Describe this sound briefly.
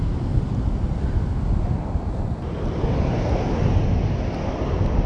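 Surf breaking steadily on a sandy beach, mixed with wind rumbling on the microphone.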